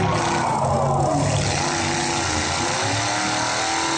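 Engines of several demolition derby cars revving hard at once, their pitch rising and falling over and over above a steady rumble.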